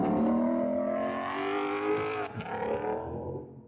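A car engine accelerating as the car drives past, a steady pitched engine note that fades out near the end.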